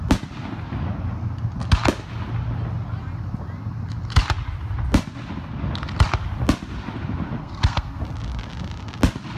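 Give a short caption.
Fireworks display at close range.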